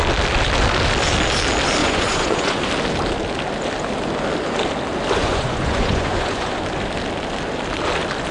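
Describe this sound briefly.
Storm wind buffeting the microphone.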